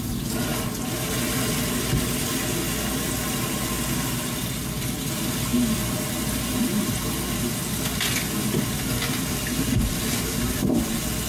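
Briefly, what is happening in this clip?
Kitchen tap running steadily into the sink while celery is rinsed under it.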